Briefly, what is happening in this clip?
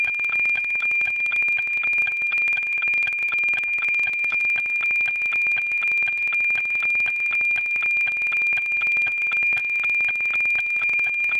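FM-demodulated APT signal from the NOAA-19 weather satellite: a steady high tone with a fast, regular ticking pattern riding on it. This is the image data being received live.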